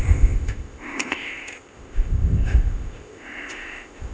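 Small electric RC toy truck driving on a hard floor, heard from a camera mounted on it: the motor and wheels rumble in bursts of about a second as it moves off and stops, with a few light ticks.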